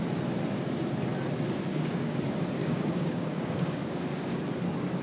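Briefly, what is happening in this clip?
A boat's hull breaking through frozen river ice: a steady, unbroken low rush of noise as the ice floes are pushed aside.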